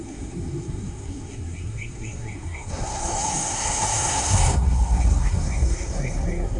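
Outdoor field sound with a low wind rumble. A bird calls twice with a quick run of about six short chirps. In the middle comes a loud hiss about two seconds long that starts and stops abruptly.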